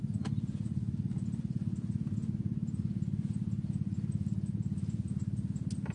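A small engine running steadily, a low even drone with a fast regular pulse, with a few faint clicks about half a second in and near the end.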